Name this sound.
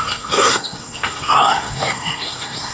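eating, bird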